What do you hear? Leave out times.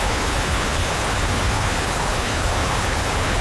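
Steady rain falling on a lawn, an even hiss with a few sharper taps of single drops.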